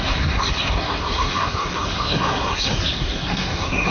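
Birds chirping in trees: one gives a quick run of about nine short rising notes lasting just over a second, with other thin, high chirps around it and a short clear whistle near the end. A brief low thump comes right at the start.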